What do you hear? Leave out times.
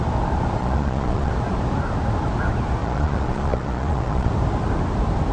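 Hooded merganser drakes giving a few faint croaking calls during their courtship display, over a steady low rumble.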